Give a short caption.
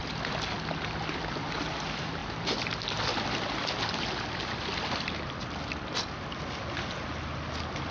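Lakeshore ambience: a steady hiss of wind and small waves lapping at the rocks.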